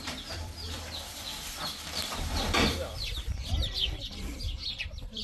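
Birds chirping, a dense run of short, high chirps from about halfway on. Before that there are a few sharp clicks and knocks, the loudest about two and a half seconds in.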